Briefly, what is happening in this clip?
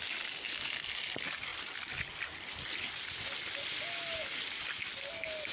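Clear plastic sheeting over a vegetable bed rustling and crinkling as it is handled, over a steady high hiss.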